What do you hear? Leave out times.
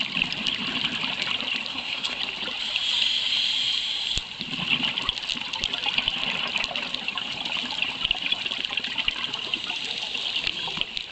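Scuba regulator breathing underwater.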